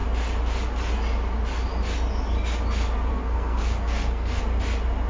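Handheld pump-action garden sprayer set to a fine mist, its trigger squeezed again and again: a quick series of short hissing spray bursts, about two to three a second.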